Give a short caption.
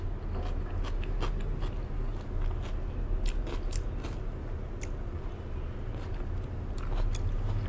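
Close-up chewing and crunching of a mouthful of raw vegetable salad (lettuce, cucumber, onion): many crisp clicks of crunching over a low steady hum.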